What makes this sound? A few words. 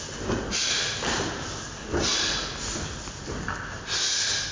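breathing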